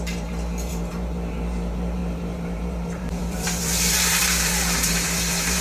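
Raw chicken pieces dropped into a hot wok over a gas burner, starting to sizzle about three and a half seconds in and sizzling steadily after. A steady low hum runs underneath, with a few light clicks before the sizzling starts.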